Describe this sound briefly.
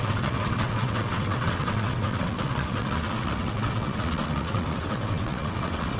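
New Holland CX7090 combine harvester running steadily while cutting a standing cereal crop: a constant diesel engine hum mixed with the noise of its header and threshing machinery.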